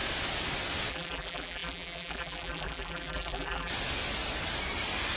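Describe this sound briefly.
Outdoor ambience.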